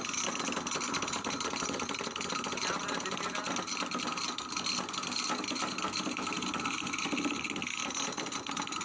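Homemade battery-powered coconut grinder running steadily, its motor driving the grinding head with a continuous rasping scrape as it grates coconut.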